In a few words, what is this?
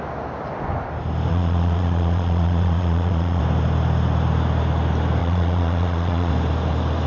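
car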